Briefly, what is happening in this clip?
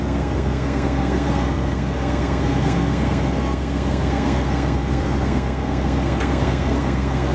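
Caterpillar 345D L excavator's diesel engine running steadily, heard from inside its cab.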